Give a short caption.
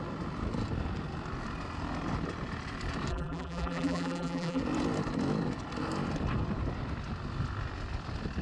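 Off-road vehicle engine running under way, revving up and down repeatedly as the throttle opens and closes.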